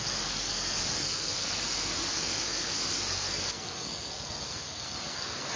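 Steady hiss of air jetting from a narrow tube onto a small plastic turbine wheel, spinning a DC motor. The hiss drops a little about three and a half seconds in.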